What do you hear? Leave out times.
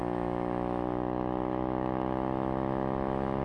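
125cc single-cylinder four-stroke pit bike engine heard from on board, accelerating through the gears.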